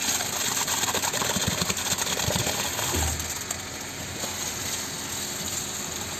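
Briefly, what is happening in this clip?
Concrete pump running steadily while concrete is pushed through its delivery hose.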